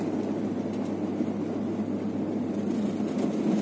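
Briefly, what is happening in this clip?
Cabin noise of a Bombardier Q400 turboprop airliner rolling on the runway: a loud, steady engine drone with low humming tones and the rumble of the main-gear tyres on the tarmac.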